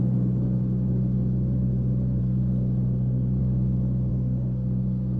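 A steady low drone with an even rumble under it, holding at one pitch.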